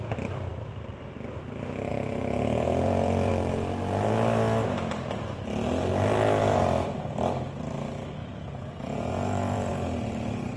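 Trail motorcycle engine revving up and down in about three surges, with the pitch rising and then falling each time. The loudest surge comes about six seconds in.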